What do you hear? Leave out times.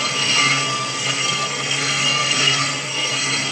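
Metal lathe turning a Toyota Fortuner brake rotor as the cutting tool takes a resurfacing pass across its face: a steady machine running sound with high ringing tones held throughout.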